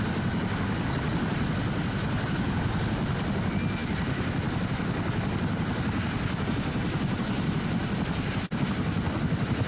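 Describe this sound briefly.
Boeing CH-47 Chinook tandem-rotor helicopter running close by: loud, steady rotor and turbine noise.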